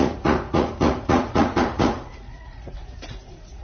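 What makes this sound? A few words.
metal tapping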